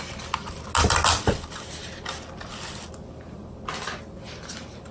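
Artificial orchid stems and leaves being handled and pushed into an arrangement: a short burst of plastic clicking and rustling about a second in, then faint scattered ticks.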